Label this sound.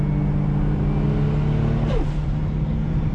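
car engine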